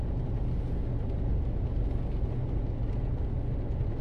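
Car engine idling with a steady low rumble.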